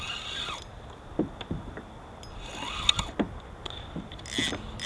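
Water lapping and splashing against a plastic kayak hull, with scattered small clicks and scrapes of fishing tackle and a few short noisy bursts near the end.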